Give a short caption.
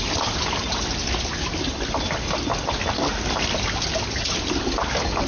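Water trickling and splashing off a turning water wheel, a steady patter of many small splashes.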